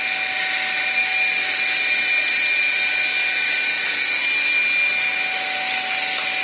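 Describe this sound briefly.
Multi-blade wet tile-cutting machine running with water spray as stone tile strips are fed through its saw blades: a steady whine over motor and spray noise.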